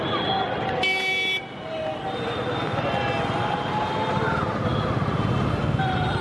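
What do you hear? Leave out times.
Busy street noise: traffic and people talking, with vehicle horns honking.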